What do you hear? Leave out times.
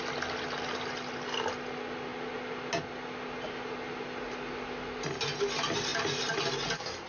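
Cooking in a small stainless steel saucepan.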